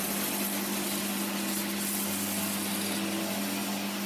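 Metal lathe running steadily with a strong hum, while a strip of emery cloth is held against the spinning gear input shaft to polish it, adding a steady hiss.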